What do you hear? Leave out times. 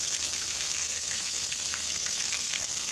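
Steady rain falling: an even, unbroken hiss, strongest in the high range, with faint patter of individual drops.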